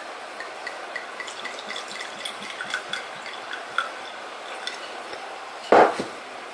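Sherry poured from a bottle into a glass wine glass: faint trickling with small splashes and glugs. About six seconds in comes one loud, sharp knock, with a smaller knock just after.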